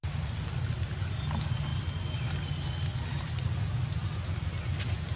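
Steady outdoor background noise: a constant low rumble under an even hiss. It drops out for a split second at the start, then carries on unchanged, with a few faint clicks.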